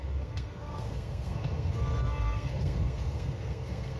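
Passenger train running along the track, heard from inside the coach as a steady low rumble.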